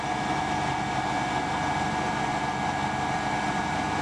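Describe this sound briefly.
Denford Viceroy 280 VS variable-speed lathe running under power, its motor and drive giving a steady whine over a slow, even low pulsing.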